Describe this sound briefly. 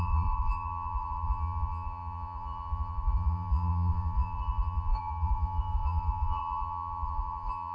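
Wind chimes ringing.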